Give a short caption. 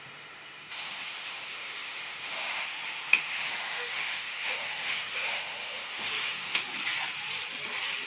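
Masala-coated potato slices sizzling in oil in a metal kadai, with a metal spatula scraping and clinking against the pan as they are stirred and turned.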